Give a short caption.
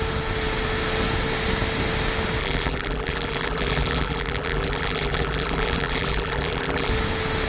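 A radio-controlled FPV model aircraft's motor and propeller running at a steady speed in flight, heard from the onboard camera, with a constant whine and heavy wind rumble on the microphone.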